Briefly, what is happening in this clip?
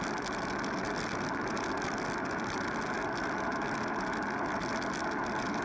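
Steady rushing wind and road noise on a camera mounted low on a moving bike, with scattered small knocks from bumps in the road surface.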